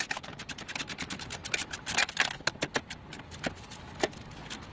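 Irregular sharp metal clicks and clinks of a hand wrench tightening the lower control arm's inner bushing bolt on a car's front suspension. The clicks are thick for about the first three seconds, then come singly a few times.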